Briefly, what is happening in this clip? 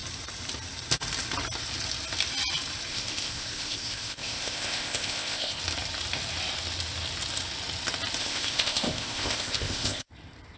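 Minced meat and sauce sizzling in a frying pan, stirred with a wooden spatula that scrapes and clicks against the pan.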